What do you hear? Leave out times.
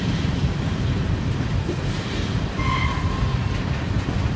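Freight train of covered grain hopper cars rolling past at a steady speed, its wheels on the rails making a continuous low rumble.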